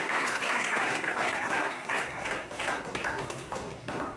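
A roomful of people applauding, many hands clapping at once, dying away near the end.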